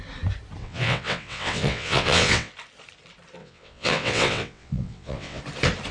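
A large cardboard shipping box being handled and cut open with scissors: low thuds of the box against the floor and several short scraping, tearing bursts of cardboard and packing tape, the loudest about two and four seconds in.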